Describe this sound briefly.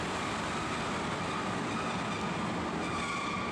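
PKP class EP07 electric locomotive moving along the platform tracks.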